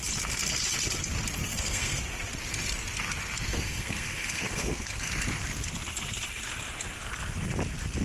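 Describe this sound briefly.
Mountain bike descending a dry dirt trail: wind rumbles on the microphone over tyres rolling on dirt and loose stones. Short rattles and knocks come from the bike over bumps throughout.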